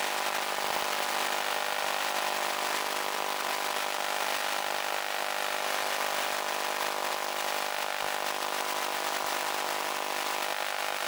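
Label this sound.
model airplane motor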